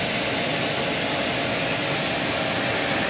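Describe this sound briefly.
Flatbed UV inkjet printer running while it prints: a steady, even hiss of its fans and moving print carriage, with a faint hum underneath.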